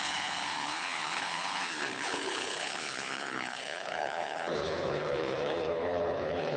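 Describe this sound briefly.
Dirt bike engines revving hard at full throttle as the bikes launch and climb a steep hill, the pitch rising and falling with the throttle.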